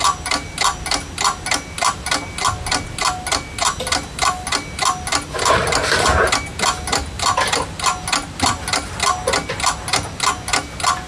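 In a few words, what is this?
clock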